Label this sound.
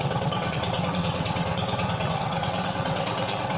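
motorcycle engine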